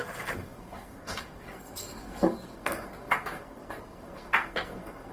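Scattered light knocks, clicks and rustles of handling and movement, irregular, with the sharpest knocks about two and four seconds in.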